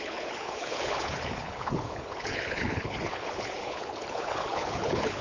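Wind buffeting the microphone over small waves lapping at a rocky reservoir shore, a steady rushing noise. A few brief knocks stand out, the sharpest about five seconds in.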